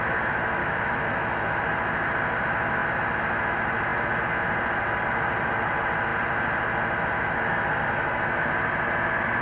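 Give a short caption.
Diesel-engined mobile rice huller running steadily while milling rice, the engine and the huller's works making one continuous mechanical din with a steady whine on top.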